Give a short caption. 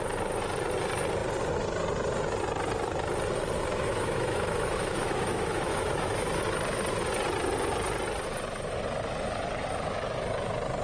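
Sjöfartsverket AW139 search-and-rescue helicopter hovering low overhead during a winch lift: a loud, steady rotor and turbine noise with downwash.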